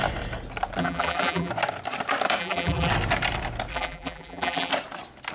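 Plastic-and-cardboard retail box of an Otterbox Commuter phone case being opened by hand: a run of irregular clicks and snaps from the plastic and card, the sharpest about one and a half seconds in.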